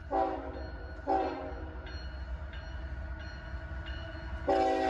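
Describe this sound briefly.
Approaching CSX freight locomotive sounding its air horn in a series of blasts, several held tones at once.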